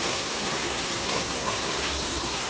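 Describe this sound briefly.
Steady rush of heavy rain pouring in through a broken ceiling and splashing into water standing on the floor.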